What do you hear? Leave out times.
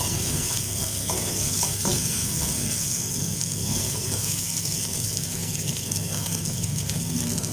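Onion and spice masala sizzling steadily in a nonstick frying pan while a wooden spatula stirs and scrapes it around the pan.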